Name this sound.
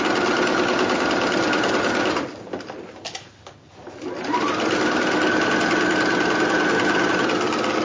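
sewing machine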